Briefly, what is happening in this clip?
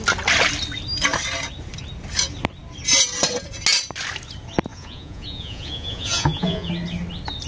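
Water poured from a plastic bucket splashes into a steel bowl as cut eel pieces are rubbed and rinsed by hand.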